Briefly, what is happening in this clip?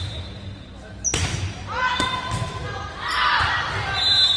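Volleyball rally in a gymnasium.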